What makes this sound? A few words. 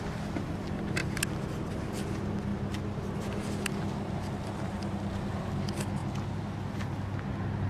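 engine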